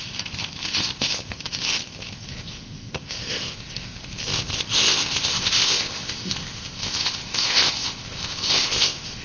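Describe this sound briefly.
Dry fallen leaves rustling and crunching in irregular bursts as someone moves through leaf litter picking up chestnuts.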